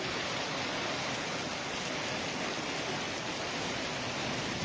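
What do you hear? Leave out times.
Heavy rain falling steadily on a hail-covered street, an unbroken even noise.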